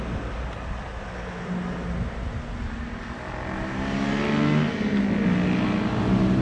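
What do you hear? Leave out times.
Wind rushing over the microphone while cycling on a road.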